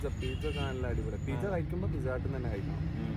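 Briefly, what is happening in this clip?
Steady low rumble of a moving bus's engine and road noise, heard from inside the passenger cabin.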